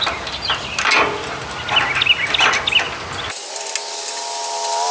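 Metal clinks and knocks of hand tools and bolts on a hay rake's steel frame as nuts are fitted, with one sharp knock about a second in and faint bird chirps. About three and a half seconds in this gives way abruptly to a steady hum at several pitches.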